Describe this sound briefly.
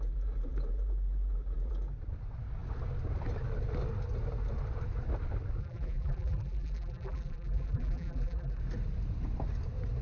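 A Toyota four-wheel drive driving over a rough lava-field dirt track, heard from a camera mounted outside on the bonnet. A heavy, steady low rumble of wind and road noise is broken by frequent knocks and rattles as the vehicle jolts over the rocks.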